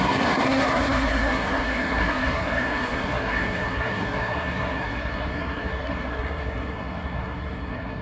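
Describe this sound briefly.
Two coupled NS ICMm (Koploper) electric multiple units running through the station without stopping.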